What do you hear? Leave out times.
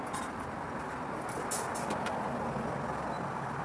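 Street traffic: a motor vehicle's engine rumble growing louder.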